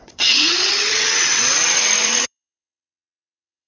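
Four-inch angle grinder with a thin metal-cutting disc switched on with a click, the motor spinning up with a rising whine and running loudly for about two seconds before it stops suddenly.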